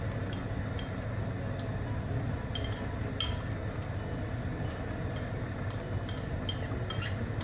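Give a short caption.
Scattered metal clinks of a spoon or ladle against a stainless steel cooking pot as the soup is stirred.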